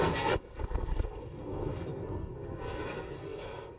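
A Cesaroni M2250 high-power rocket motor firing at liftoff: very loud for the first half second, then dropping to a steadier, fainter roar with crackling that fades near the end.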